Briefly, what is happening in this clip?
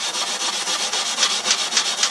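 Wire wool scrubbing old shellac off a wooden clock case in continuous rubbing strokes, with a few short pauses.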